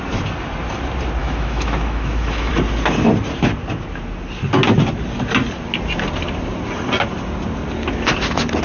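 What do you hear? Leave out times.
Scattered clicks, knocks and rattles of hands working the bus's ceiling evaporator cover loose.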